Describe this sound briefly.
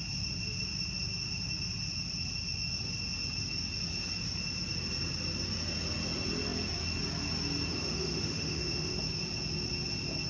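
Steady high-pitched insect drone holding one unbroken tone, over a constant low rumble.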